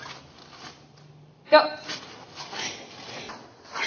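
A single short, loud shouted command, "go", a little under two seconds in, starting a karate kata; before it the room is quiet with a faint low hum.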